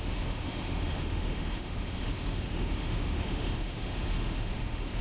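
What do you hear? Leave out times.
Cessna 172's piston engine and propeller running steadily at reduced power on final approach and flare, heard from inside the cockpit.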